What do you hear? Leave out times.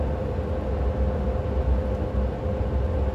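Sweet potato balls frying gently in a pan of oil on low heat over a steady hum.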